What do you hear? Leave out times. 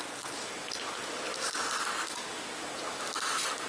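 Thick black felt-tip marker drawing strokes on paper: short scratchy rubs a few times, with scattered small clicks and ticks between them.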